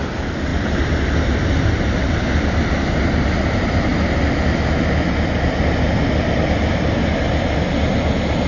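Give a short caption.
The Arkansas River rushing over a rocky riffle and around boulders: a steady, even rush of shallow fast water.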